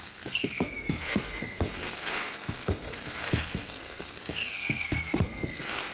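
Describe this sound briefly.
Garden fireworks going off in a rapid multi-shot barrage: a dense run of bangs and crackles as shots launch and burst.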